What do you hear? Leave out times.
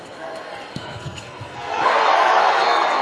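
A handball bouncing on an indoor court floor during play over low arena crowd noise.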